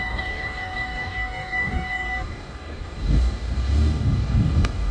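Dutch level-crossing warning bell ringing steadily as the half barriers rise, stopping about halfway through. Then a road vehicle's engine rumbles as traffic moves off, with a sharp click near the end.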